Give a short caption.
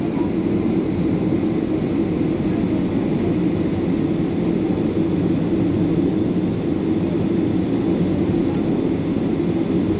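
Steady cabin noise inside a taxiing Boeing 767-300: the twin jet engines at low taxi power, heard through the fuselage as an even, unchanging drone with most of its weight low down.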